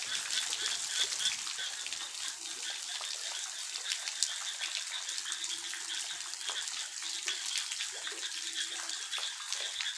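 Steady hiss of light rain falling on a flooded rice paddy, with many small ticks of drops throughout.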